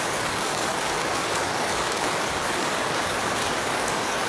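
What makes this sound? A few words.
rain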